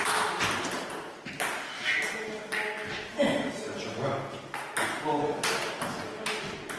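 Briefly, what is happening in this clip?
Table tennis ball clicking off bats and table in quick, irregular rallies, over people talking in a hall.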